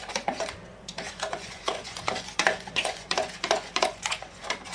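A utensil stirring cream sauce in a plastic measuring jug, clicking and scraping against the jug's sides about three times a second, unevenly.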